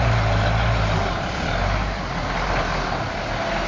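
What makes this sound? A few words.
truck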